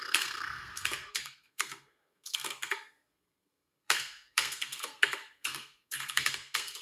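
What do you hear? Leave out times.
Computer keyboard being typed on in bursts of rapid keystrokes separated by short pauses, as a terminal command is entered.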